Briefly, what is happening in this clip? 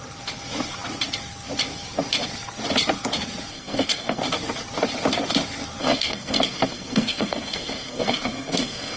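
Sewer-scope push cable being fed down a sewer line.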